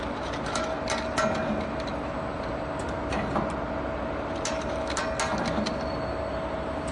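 Automatic inside-curling machine for small-diameter paper tubes running: a steady mechanical hum with a constant whine, broken by irregular sharp clacks from its mechanism.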